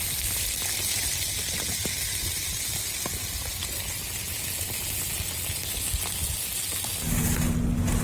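Scallops sizzling steadily in butter in their own shells on hot embers, with faint crackles. About six and a half seconds in, the sizzle cuts off and gives way to a low rumble with a single sharp click.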